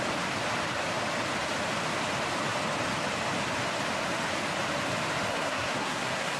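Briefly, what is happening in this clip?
Running water of a forest stream, a steady rushing hiss that does not change.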